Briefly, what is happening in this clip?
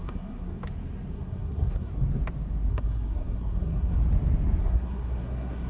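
Steady road and engine noise of a Nissan Primera driving, heard inside the cabin.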